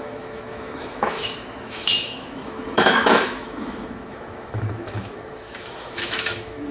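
Metal soldering irons and tools clinking and knocking as they are handled and set down, a few sharp clicks with the loudest clatter a little past the middle, over a faint steady hum.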